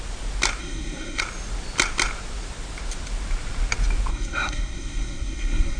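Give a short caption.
Four sharp paintball marker shots, the last two close together.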